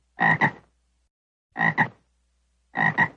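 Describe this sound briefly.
Four short, sharp animal calls.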